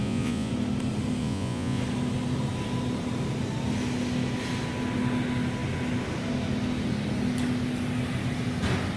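Steady low mechanical hum of indoor store background machinery, with a faint high tone running over it and a few faint ticks.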